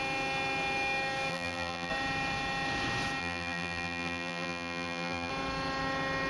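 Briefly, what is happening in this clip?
Large robot arm rig's drive machinery running during a rotation move, a steady hum of several tones that holds the same pitch throughout.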